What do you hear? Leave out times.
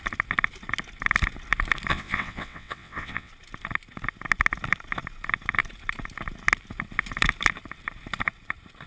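Mountain bike descending a rough dirt forest trail: a continuous clatter of rapid rattles and knocks from the bike running over roots and rocks.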